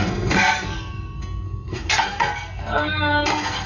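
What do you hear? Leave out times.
Dishes, pots and cutlery clattering and clinking as a dishwasher is rummaged through, in a few separate bursts of knocks.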